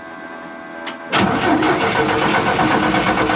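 The 1968 GMC C4500 dump truck's 305 V6 engine being started on a no-start truck: the starter kicks in with a sudden jolt about one and a half seconds in, and the engine turns over with a loud, steady, rhythmic chug.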